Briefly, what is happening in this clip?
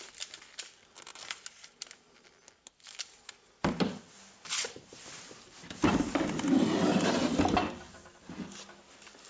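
Handling noise of a cordless drill with a steel step bit being moved about and clamped in a cast-iron bench vise: scattered metal clicks, knocks and clanks.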